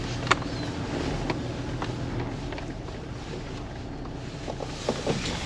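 Vehicle engine and road noise heard from inside the cabin while driving, a steady low hum with a few light clicks.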